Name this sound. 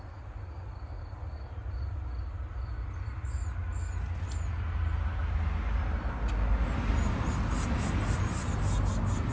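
bird chicks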